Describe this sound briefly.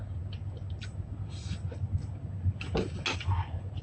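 Eating noodles with metal chopsticks from a bowl: several sharp clicks of the chopsticks against the bowl.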